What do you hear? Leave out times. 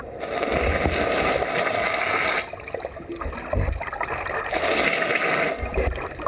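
A fishing boat backing down, its engine and propeller wash picked up through a waterproof action-camera housing.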